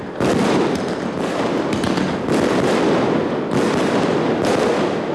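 Fireworks going off: several shells bursting one after another, each a sudden bang trailing off into a fading rumble.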